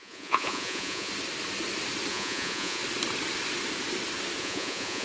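Shallow stream water rushing and splashing over rocks, close to the microphone. It comes in about half a second in, right after a short knock, and then runs steadily.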